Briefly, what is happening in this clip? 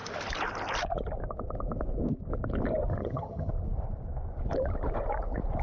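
Water heard with the microphone underwater in the shallows.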